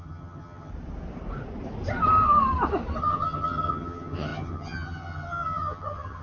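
A dog whining in high-pitched, drawn-out cries that fall in pitch, three times. The first, about one and a half seconds in, is the loudest.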